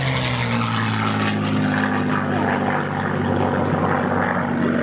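North American Harvard's Pratt & Whitney R-1340 Wasp radial engine and propeller running in flight. The pitch drops slightly at the start, then holds steady.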